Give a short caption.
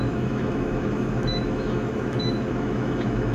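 Office copier touchscreen giving short, high key-press beeps, about six of them at irregular intervals as options are tapped, over a steady low hum.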